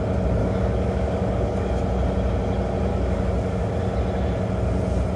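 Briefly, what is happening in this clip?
Volvo semi truck's diesel engine running steadily, heard from inside the cab as the truck rolls slowly across a lot.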